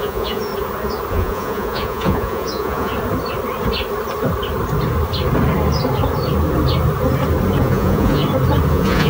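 Asian honey bees (Apis cerana) of a colony being opened and its comb removed, buzzing steadily and faintly, with short high-pitched ticks scattered throughout.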